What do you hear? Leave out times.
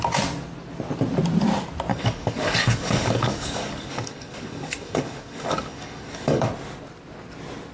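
Irregular sharp clicks and knocks of hard plastic parts being handled: the drive-wheel module and chassis of a robot vacuum being worked loose and lifted out. A faint steady hum runs underneath.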